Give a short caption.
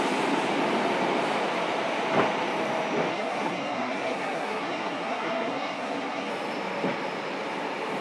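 A Fukuoka City Subway 2000-series car, with a Hitachi GTO inverter, running in a tunnel: a steady rumble of wheels on rail.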